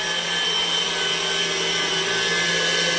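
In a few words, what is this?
stand mixer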